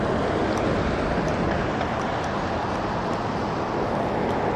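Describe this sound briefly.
Road traffic: cars passing on the street, each rising and fading away.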